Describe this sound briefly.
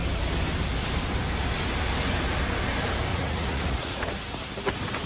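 Wind noise on the microphone while a snow brush sweeps heavy snow off a car's windshield.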